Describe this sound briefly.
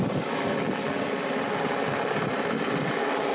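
Westland Sea King helicopter hovering, its rotor and turbine noise mixed with wind buffeting the microphone.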